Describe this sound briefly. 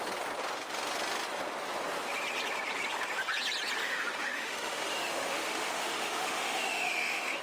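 Go-karts running on a track: a steady engine drone with a high squeal that comes and goes several times, typical of kart tyres scrubbing through corners.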